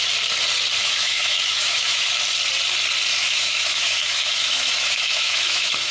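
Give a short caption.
Chicken pieces searing in hot oil in a cast-iron pot, sizzling steadily while they are turned over with metal tongs.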